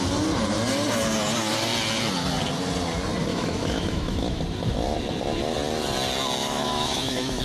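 Several off-road racing motorcycles running hard on a dirt track, their engine notes rising and falling through revs and gear changes. A bike accelerates with a steeply rising note in the second half and again near the end.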